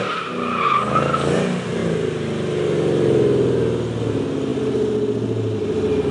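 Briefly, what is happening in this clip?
Supercharged V8 of a Ford Mustang GT drift car through a Borla exhaust, revving hard up and down again and again as the car slides, with tyre squeal from the spinning rear wheels.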